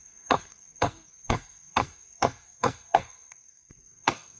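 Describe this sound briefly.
Nails being hammered into wood.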